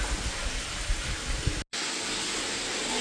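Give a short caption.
Hot-spring water running steadily into a stone bath, an even rushing hiss.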